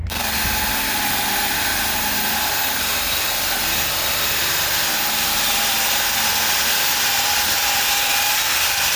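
DeWalt 20V cordless drill spinning a 3M Stripe Off rubber eraser wheel pressed against car door paint, a steady whir and rubbing that starts a moment in, as the wheel strips an old painted-on pinstripe off the clear coat.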